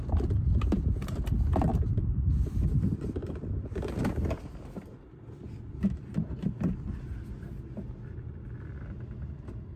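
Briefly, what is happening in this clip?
Irregular clicks, knocks and scrapes of hands handling the centre-console controls of a 1999 Lexus LX470, over a low steady rumble.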